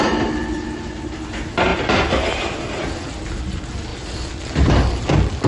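Glass baking dish being slid off the oven rack and set down on a glass-top electric stove: a few sharp clinks and knocks, the loudest about two seconds in. Low thuds near the end as the oven door is pushed shut.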